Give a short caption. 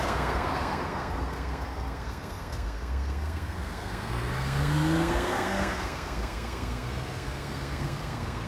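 Cars passing one after another on a city street, each swelling and fading.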